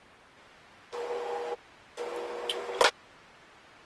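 Two brief stretches of faint hiss with a steady hum, then a single sharp click about three seconds in.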